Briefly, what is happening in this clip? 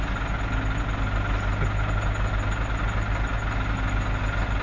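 Diesel engines of a Doosan DX55 excavator and a dump truck running steadily.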